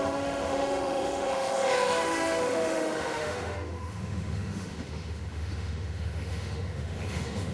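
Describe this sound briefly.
CSX diesel freight locomotive's multi-note air horn sounding three blasts for the crossing.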